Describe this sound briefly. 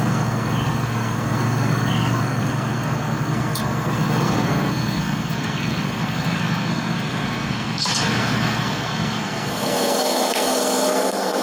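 Six crisp clicks of a wedge striking golf balls on chip shots, spread through a steady engine hum.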